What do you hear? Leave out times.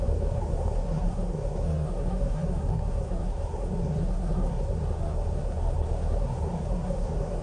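Single-engine light aircraft's engine and propeller running steadily in cruise flight, a constant low drone heard from inside the cockpit.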